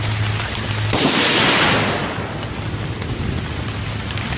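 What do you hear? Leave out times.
Steady rain falling, over a low steady hum.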